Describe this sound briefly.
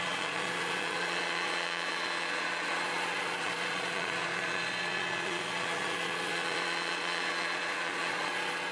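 1.5-horsepower enclosed electric motor of a contractor table saw running steadily at speed with a steady hum, spinning a newly fitted 3-inch pulley during a balancing run; the pulley is out of balance.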